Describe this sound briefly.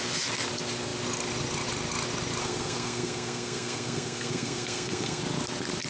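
Domestic cat purring close up.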